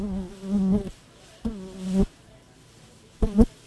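A man humming without words at a fairly steady pitch: a note of about a second, a shorter one, then a brief loudest one near the end.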